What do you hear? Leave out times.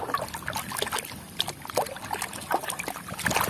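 Muddy, soapy water sloshing and splashing in a plastic basin as a hand scrubs a toy with a brush, in irregular short splashes.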